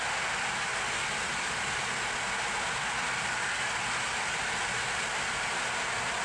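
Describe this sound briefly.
Steady, even running noise of a PKP Intercity passenger train at speed, heard inside the carriage: wheels rolling on the rails with no distinct rail-joint clicks.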